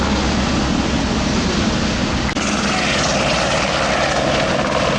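Steady outdoor noise, then, from an edit about halfway in, a helicopter's rotor and turbine engine running as it flies low nearby.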